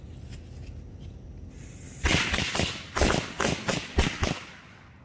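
A string of Dominator Thunder Bomb firecrackers going off: after a brief hiss about one and a half seconds in, a rapid, irregular run of about a dozen sharp bangs over some two seconds.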